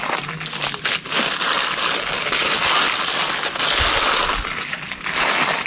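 Thin plastic bag crinkling and rustling as it is handled, opened and emptied into a steel mug, with an irregular crackle that swells around the middle.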